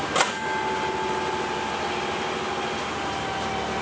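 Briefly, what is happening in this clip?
Steady machinery hum with a whine from the recovery crane as a freight wagon hangs on its lifting chains.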